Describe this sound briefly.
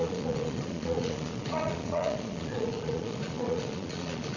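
Dogs barking in a shelter kennel block over a steady background hum.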